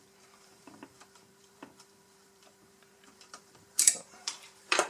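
Hands handling the plastic body parts of a model excavator. A few faint clicks come first, then two louder clattering clacks about four and five seconds in, over a faint steady hum.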